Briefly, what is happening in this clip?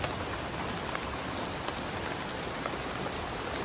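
Steady rain falling: an even hiss with many separate drops tapping through it.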